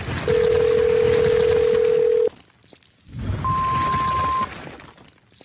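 Telephone tones: a steady low tone for about two seconds, then after a short gap a higher steady beep about a second long, each over a background hiss.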